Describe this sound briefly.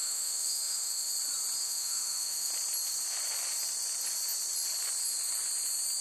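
Steady high-pitched drone of insects at dusk, with faint scattered tinkles of glass wind chimes (fūrin) stirring in the breeze.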